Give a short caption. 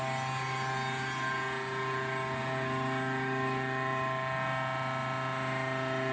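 Large gantry CNC machine running.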